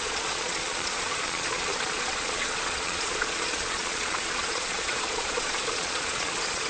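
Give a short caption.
A small mountain stream running over stones, a steady rushing trickle.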